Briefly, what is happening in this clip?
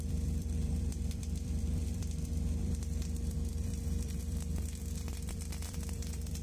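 Arc welding on a pipe by a mechanized orbital welding carriage: a continuous crackling sizzle of the welding arc, with a steady low hum underneath.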